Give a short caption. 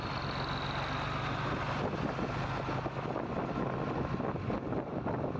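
Diesel engine of a 2003 John Deere 8120 MFWD tractor running steadily.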